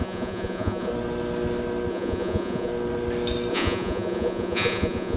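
Hands rubbing and smoothing wet clay on a potter's wheel, a few brief swishes between about three and four and a half seconds in, over a steady low hum.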